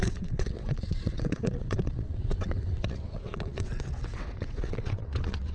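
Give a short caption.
Camera-handling noise: knocks, clicks and rubbing as a suction-cup camera mount comes off the truck's windshield and is pressed back on. Under it runs the steady low hum of the truck's engine.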